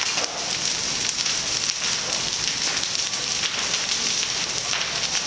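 Steady, dense crackling of a large fire burning through wooden houses.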